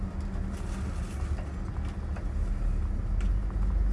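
Road vehicle driving: a steady low engine and road hum, with a few faint ticks.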